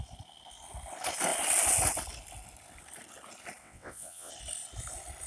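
Cheerwing 1:16 electric RC short-course truck driving over rough ground: scattered light clicks and knocks, with a loud hissing rush of tyres and thrown dirt for about a second, starting just over a second in.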